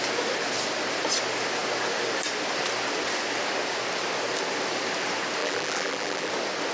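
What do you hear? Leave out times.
Knife and cutting-board knocks and clinks as a large yellowtail is cut for sashimi: a handful of sharp, scattered strikes.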